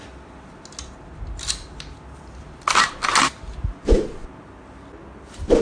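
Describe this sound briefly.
Scattered clicks and knocks of a plastic toy web shooter being handled and fitted on a wrist: about half a dozen sharp clicks and a few dull thumps, spread out with quiet gaps between them.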